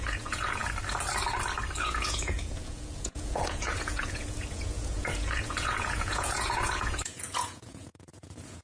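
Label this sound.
liquid pouring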